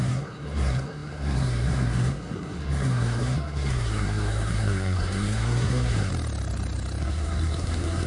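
Diesel tractor engine revved hard in repeated surges while the tractor is bogged in mud and being towed out, then dropping to a steady lower running speed about two-thirds of the way through.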